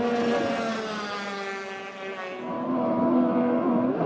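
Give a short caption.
Racing outboard engines of circuit powerboats running flat out as the boats speed past: a loud, high engine whine whose pitch wavers up and down. The sound changes abruptly a few times as one boat gives way to another.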